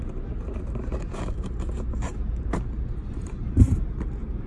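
Hands handling packaging: short scrapes and rustles, with a louder low thump about three and a half seconds in.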